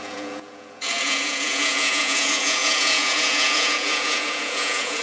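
JIB BAS 312 band saw running with a steady motor hum. About half a second in, the blade starts cutting across a small wooden board and a loud, even sawing hiss covers the hum until it stops abruptly at the end.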